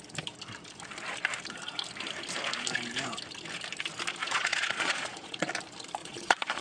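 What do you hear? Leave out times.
Wet sloshing and squelching of raw whole plucked chickens being lifted and shifted in a plastic cooler, with many small splashes and knocks.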